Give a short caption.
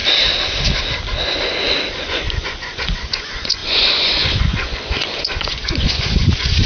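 Siberian husky panting and shifting about on the grass while a harness is fitted onto it.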